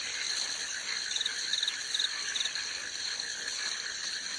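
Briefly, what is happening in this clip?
Steady woodland chorus of calling insects and frogs: shrill trilling at several pitches.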